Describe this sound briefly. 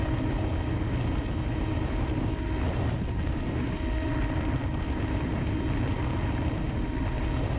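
Onboard sound of an electric-powered RC flying wing: the motor and propeller run with a steady whine under low wind rumble on the camera.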